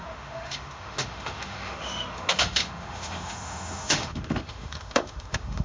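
Several sharp clicks and knocks of doors being handled, starting about two and a half seconds in: a glass storm door being opened and then a car door being opened.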